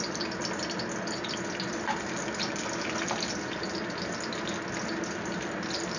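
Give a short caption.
Floured fish steaks shallow-frying in hot oil in a wok: a steady sizzle with occasional sharp pops and ticks, over a steady low hum.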